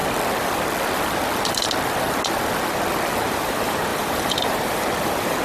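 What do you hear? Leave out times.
Steady outdoor hiss with a few short, faint clicks and rustles.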